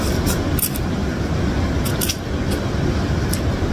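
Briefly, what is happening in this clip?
Slurping and chewing of instant noodles in broth, with scattered short wet mouth clicks and smacks, over a steady low rumble of background noise.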